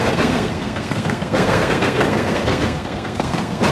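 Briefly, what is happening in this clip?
Freight train of autorack cars rolling past close by: a steady rumble and rattle of steel wheels on rail, with repeated clicks.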